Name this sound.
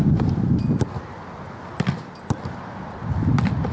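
soccer ball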